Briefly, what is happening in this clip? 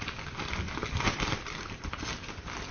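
Small plastic zip-lock bag crinkling and rustling as gloved hands open it and handle the rebuild-kit parts inside, in a run of irregular crackles.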